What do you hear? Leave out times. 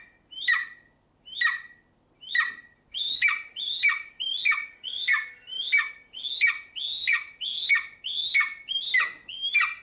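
Golden eagle calling.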